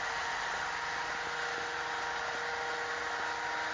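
A small engine-driven machine running steadily at constant high speed, an even drone with a fixed hum and no change in pitch.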